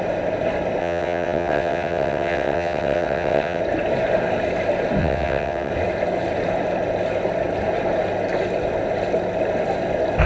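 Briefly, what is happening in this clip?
Underwater swimming-pool ambience picked up by a camera in a waterproof housing: a steady muffled rush with a low hum and a few faint clicks.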